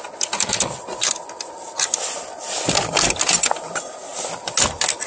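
Metal clinks and rattles of a carabiner and hasp latch being undone on a wooden chicken-coop door, with a couple of louder knocks of the door being handled in the second half.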